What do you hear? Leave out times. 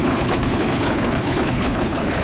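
Fireworks barrage: a dense, continuous rumble of overlapping bursts with crackling.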